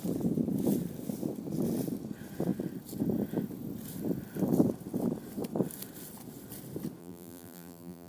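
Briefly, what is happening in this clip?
Dry grass and weed stems rustling and crackling close to the microphone, with many scattered small clicks and a few louder, muffled stretches as the plants brush past.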